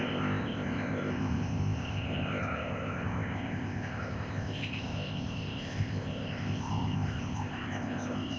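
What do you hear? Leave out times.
Outdoor ambience of birds calling over a steady background hiss.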